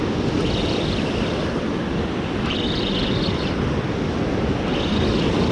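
Surf washing in and wind on the microphone, with a spinning reel cranked in short spells about every two seconds, a high whir each time, as a hooked fish is brought in.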